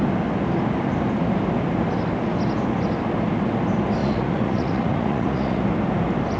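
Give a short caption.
NJ Transit push-pull train of Multilevel coaches with an ALP-46A electric locomotive, heard as a steady, even drone with a thin high whine and no wheel clatter.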